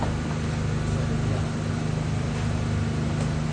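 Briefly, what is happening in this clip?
Steady low machine hum with a constant hiss over it.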